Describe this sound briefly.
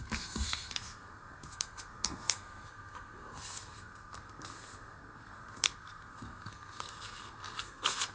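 Origami paper being folded and creased by hand: irregular rustles, crinkles and sharp little crackles as the fingers press the folds flat.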